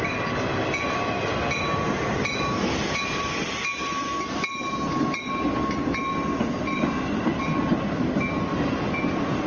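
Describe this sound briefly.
Two trains passing at once on adjacent tracks: a double-stack container freight and a Metra bilevel commuter train, a steady loud rumble of steel wheels on rail with clickety-clack over the joints.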